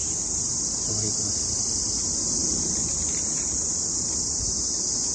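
Steady, high-pitched insect chorus, unbroken throughout, over a low rumbling background.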